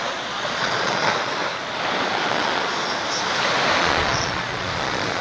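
Small Black Sea waves breaking and washing up on a sandy shore: a steady rush that swells a little near the start and again around three and a half seconds in. Some wind buffets the microphone, with a low rumble about four seconds in.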